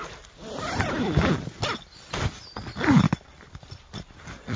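Nylon fabric of a down sleeping bag and a bivvy bag rustling as they are handled, pulled and smoothed by hand, in several irregular bursts.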